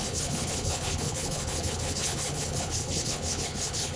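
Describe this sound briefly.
180-grit sandpaper on a hard backing pad rubbed by hand over a cured powder-coated metal panel in quick, even back-and-forth strokes, levelling out back-ionization spots in the coating.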